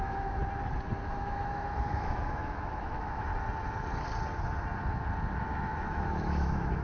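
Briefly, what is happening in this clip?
Electric scooter motor whining steadily while riding.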